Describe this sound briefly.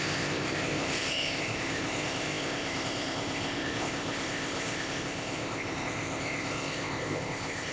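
Horizontal foam splitting machine running with a steady hum under a broad hiss.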